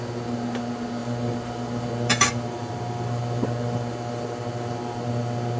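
Induction cooktop humming steadily under a covered pot, with one short click about two and a half seconds in.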